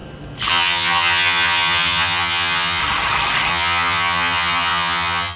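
Handheld electric milk frother whirring in a mug of cold almond milk, with a steady high whine and the whisk splashing the milk. It switches on about half a second in and cuts off after about five seconds.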